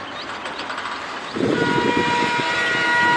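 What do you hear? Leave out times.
Diesel locomotive heading an express train, its engine rumbling as it approaches.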